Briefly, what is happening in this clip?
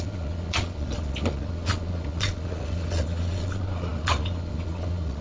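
A person chewing and biting grilled lamb chops off the bone, with irregular sharp crunches and mouth clicks, over a steady low hum.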